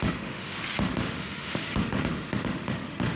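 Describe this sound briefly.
Fireworks going off: scattered sharp bangs over a steady noisy wash.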